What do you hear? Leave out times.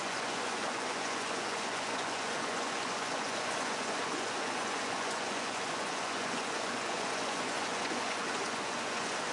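Creek water rushing over rocks, a steady rush.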